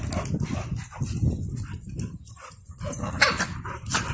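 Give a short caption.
A pit bull and a bulldog wrestling in play: dog sounds amid the scuffling of their bodies and paws on the dirt.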